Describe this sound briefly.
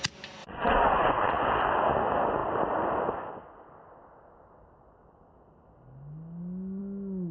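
D-class model rocket motor igniting at liftoff: a couple of sharp clicks.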